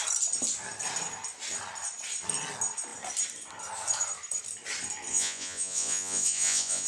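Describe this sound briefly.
Two dogs play-fighting, a large black dog and a small dog, making short, irregular bursts of dog sounds amid many quick scuffling clicks.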